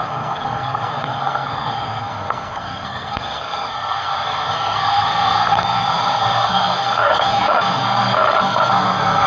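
Wind noise on an action camera held out in flight under a paraglider, muffled by the camera's housing, with a few sharp clicks. From about seven seconds in, it comes in louder, irregular gusts.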